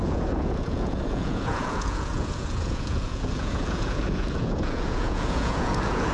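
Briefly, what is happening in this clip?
Steady low wind rumble on a GoPro microphone whose furniture-pad wind covers are badly fitted, from riding a road bike at about 20 km/h, mixed with car and truck traffic passing close by.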